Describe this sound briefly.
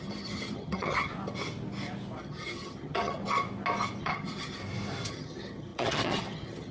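Spoons scraping and clinking against a saucepan as thickened praline candy is scooped out and dropped by spoonfuls. The clinks come irregularly.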